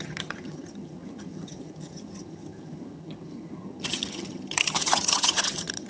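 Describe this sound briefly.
A few faint taps of cards being handled.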